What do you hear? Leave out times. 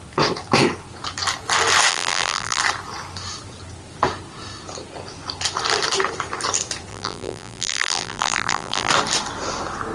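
A person eating corn on the cob and snow crab close to the microphone: chewing and biting with irregular crunches.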